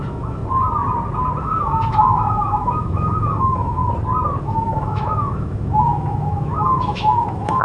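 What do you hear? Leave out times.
Zebra dove (perkutut) cooing.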